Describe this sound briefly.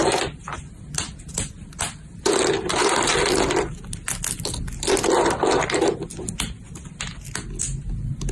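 Thin plates of dry soap snapped and crushed between the fingers.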